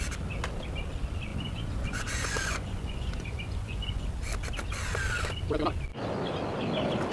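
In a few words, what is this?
impact driver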